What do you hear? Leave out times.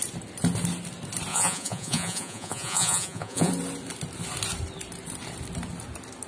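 Hands mixing flour-coated bitter gourd slices in a stainless steel bowl: irregular rustling and squishing, broken by sharp ticks of fingers and slices knocking against the metal bowl.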